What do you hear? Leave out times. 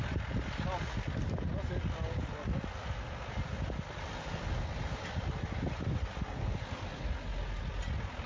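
Wind buffeting the microphone in irregular low gusts.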